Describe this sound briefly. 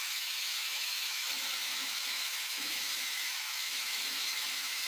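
Corded electric drill running steadily with a high whine and hiss, worked against a wooden bed post.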